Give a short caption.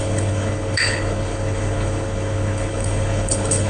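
A few light, scattered clicks and clinks of kitchen utensils against a steel bowl and plate as flour is tipped out, over a steady low hum.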